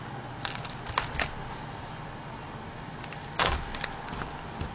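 A few light clicks and clatters of tableware and food containers as food is picked up from a tray, over a steady background hiss.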